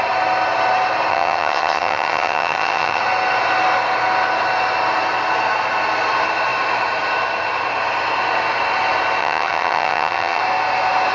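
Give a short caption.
HO scale model train rolling past, a steady whir of the model's wheels on the rails and its motor.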